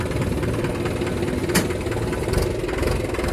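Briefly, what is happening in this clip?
Mahindra tractor's diesel engine running steadily.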